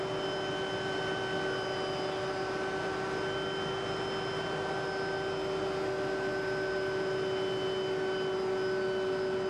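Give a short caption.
Helicopter in flight heard from inside the cabin: a steady drone of engine and rotor noise with several steady tones on top, unchanging throughout.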